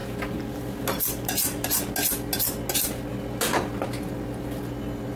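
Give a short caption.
Kitchen knife being honed on a steel.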